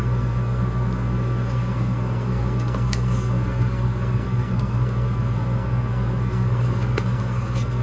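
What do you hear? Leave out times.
A steady low electrical or mechanical hum with a faint higher steady tone, like a room appliance or fan running.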